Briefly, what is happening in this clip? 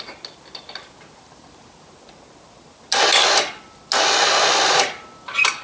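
Clicks and metal knocks as the cable winch and pulley rigging on a round-bale trailer are handled and set.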